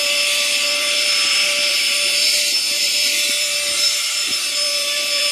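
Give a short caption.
Nexpow AKB-Z800 cordless handheld car vacuum running steadily with its crevice tool on fabric car seats: a constant motor tone over a rushing hiss of air.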